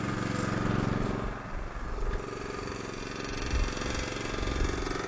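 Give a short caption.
Small gasoline engine of a LeeBoy L150 crack sealer running steadily, driving the material pump while solvent is pumped out through the sealing wand into a bucket.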